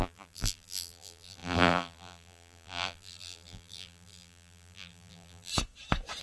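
Handling noise from a stamped steel AK receiver turned over in the hands: a few light knocks and a brief rustle, faint.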